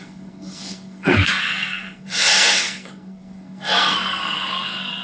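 A man breathing hard in and out in a series of long breaths as he moves through a tai chi warm-up, with a sharp click about a second in.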